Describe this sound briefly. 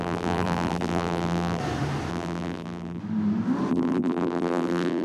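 Ferrari supercar exhausts, among them an F40 and a 360, in a series of short clips. The engines accelerate hard, the pitch climbing through each gear and dropping back at every upshift, and the cars pass close by.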